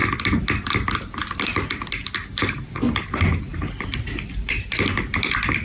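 Wooden stir stick clicking against the inside of a small beaker in quick, irregular ticks while metallic pearl powder concentrate is stirred into liquid.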